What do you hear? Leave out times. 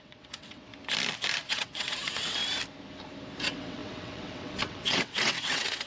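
Thermostat housing bolts being taken out of a GM 3800 V6's intake.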